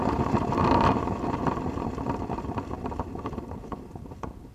Sound effects > Objects / House appliances
250726 - Vacuum cleaner - Philips PowerPro 7000 series - head wheel spin 2
7000, aspirateur, Hypercardioid, MKE-600, MKE600, Sennheiser, Shotgun-mic, Shotgun-microphone, Single-mic-mono, vacuum